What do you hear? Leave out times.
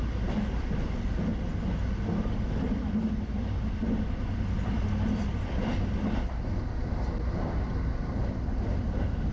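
Electric commuter train heard from inside a passenger car while running: a steady low rumble of wheels on the rails.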